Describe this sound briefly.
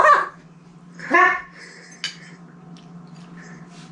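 People laughing.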